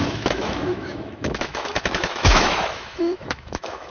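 Rapid gunfire: a fast run of many shots in close bursts, with the loudest shot about two and a half seconds in.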